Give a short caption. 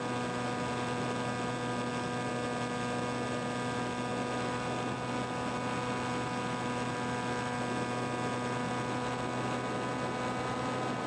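The motor and propeller of an FPV flying wing, heard from the onboard camera.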